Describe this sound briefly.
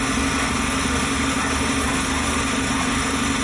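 An engine idling steadily, a continuous low hum with no change in pitch or level.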